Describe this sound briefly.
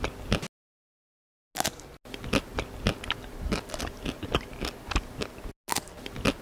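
Close-miked eating sounds.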